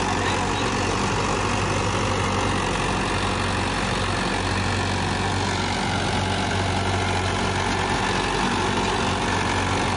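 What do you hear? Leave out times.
Mahindra 415 DI tractor's diesel engine running steadily under load as the tractor drives through loose soil.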